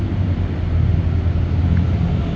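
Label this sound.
vehicle engine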